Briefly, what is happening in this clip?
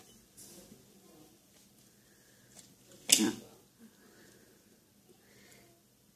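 Glassware and utensils being handled.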